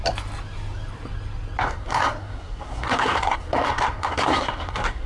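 Small metal brake parts clinking and rustling as a box of drum-brake parts is rummaged through. There are a few clicks at first, then a run of quick clatters in the second half.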